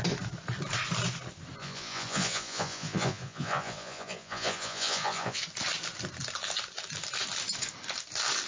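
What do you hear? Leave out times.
Foil wrapper of a 2019 Topps Tier One baseball card pack being torn open and crinkled by hand: faint, irregular crackles and rustles.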